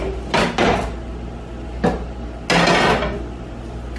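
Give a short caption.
A few knocks of a utensil against a pan.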